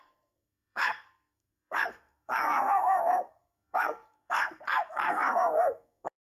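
A person doing an impression of a small terrier barking: three sharp single yaps about a second apart, then quicker runs of yapping with single barks between them.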